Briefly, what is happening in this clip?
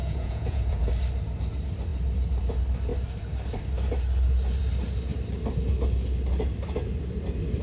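WDP4D diesel-electric locomotive, with its EMD 16-cylinder two-stroke engine, passing close under acceleration.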